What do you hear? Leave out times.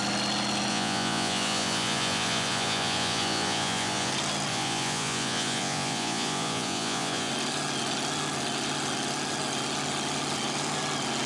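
Supercharged racing pull-vehicle engine running loud and steady at idle, just fired after its injector scoop was primed with fuel by hand.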